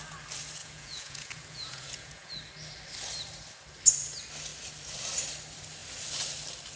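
A bird repeats a short, high, falling chirp several times in the first half over light outdoor ambience, with a single sharp click a little past halfway.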